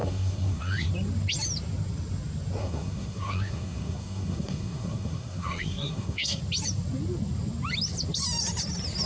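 Newborn macaque squeaking and squealing in short, high, rising-and-falling cries while an adult handles it. The cries come scattered at first and grow louder and more frequent near the end, over a steady low rumble.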